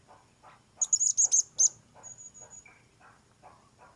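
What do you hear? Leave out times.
Blue-crowned hanging parrot calling.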